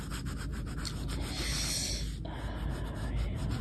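An eraser and fingers rubbing on drawing paper at the edge of a charcoal lip sketch, in quick back-and-forth strokes. About halfway there is a louder, hissier stretch of rubbing that stops abruptly.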